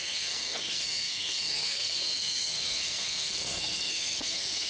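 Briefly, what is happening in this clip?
Dense, steady chorus of jungle insects, a high shimmering buzz from many callers at once.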